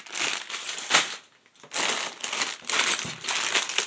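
Clear plastic Lego parts bags crinkling and rustling as they are handled, with a short pause about one and a half seconds in.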